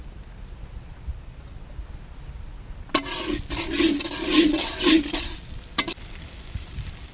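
Metal spatula stirring and scraping frying onion and tomato in a black iron kadai, with a sizzle, starting about two and a half seconds in and lasting a couple of seconds. Shortly after, one sharp metallic clank.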